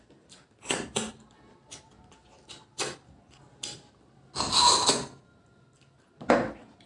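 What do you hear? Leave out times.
Close-up eating sounds: irregular wet mouth smacks, slurps and chewing as curry-coated fingers are licked and sucked clean.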